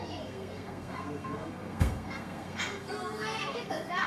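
Indistinct background voices of people talking, with a sharp knock about two seconds in over a steady low hum.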